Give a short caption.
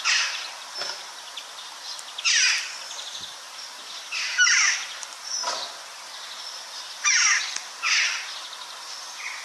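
Western jackdaw calling: a series of short, sharp calls at irregular intervals over steady outdoor background noise.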